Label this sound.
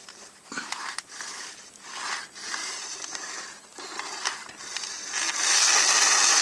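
model train motor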